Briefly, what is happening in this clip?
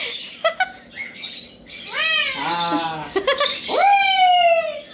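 Alexandrine parakeets squawking in harsh screeches that swoop down and back up in pitch, in two long bouts with a short pause between.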